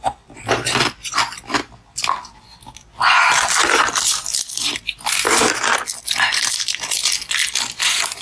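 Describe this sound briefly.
Close-miked crunching and chewing of a frozen coloured ice ball, bitten off in irregular bursts of sharp crunches with short pauses between bites.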